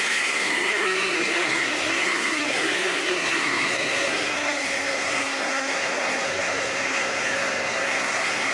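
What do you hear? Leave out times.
Sportbike engine running hard at high revs, heard continuously from on the bike.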